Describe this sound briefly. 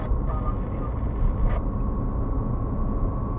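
Road and engine noise inside a moving car's cabin.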